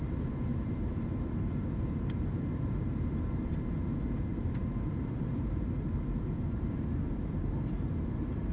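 Steady in-flight cabin noise of an Airbus A321neo: the low, even rumble of the engines and the rush of air past the fuselage, heard from a window seat beside the wing, with a faint steady hum above it.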